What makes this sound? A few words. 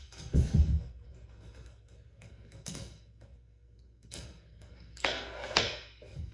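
marble run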